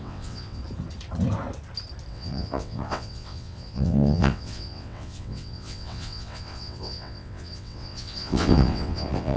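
Dogs playing rough, a Rhodesian Ridgeback with a smaller dog: short low growls and grunts, the loudest about four seconds in and another run near the end, over scuffling and clicks of paws on the sofa and tiled floor.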